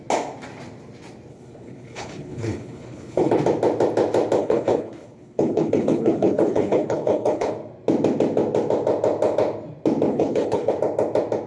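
Repeated bursts of rapid, even tapping on a large wall tile, about ten strikes a second, each burst lasting under two seconds, as the tile is bedded into its adhesive. A few separate knocks come just before the first burst.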